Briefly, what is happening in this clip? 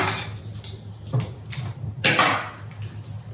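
Sellotape being pulled off its roll and wrapped around a bundle of pleated paper and gold foil, with a snip of scissors cutting the tape. The sound is a series of irregular short rasps, crackles and clicks from handling on a table.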